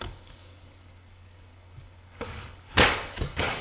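Tarot cards being dealt onto a cloth-covered table: a light tap at the start, then a louder rustle and slap as a card is slid off the deck and laid down about three seconds in.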